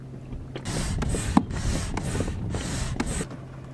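Hissing air in about five short, loud bursts over some two and a half seconds, with a sharp knock partway through.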